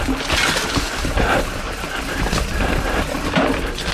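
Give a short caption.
Mountain bike rattling and knocking over a rocky trail, with wind rushing over the camera microphone and frequent sharp clicks and clatters from the bike.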